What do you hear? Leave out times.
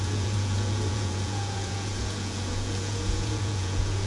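Meat sizzling in a cast-iron grill pan as an even hiss over a steady low hum.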